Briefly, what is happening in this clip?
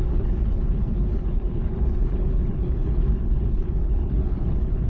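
Steady low rumble of a 2007 Dodge Charger being driven, its engine and tyre road noise heard from inside the cabin.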